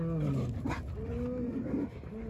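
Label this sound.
dog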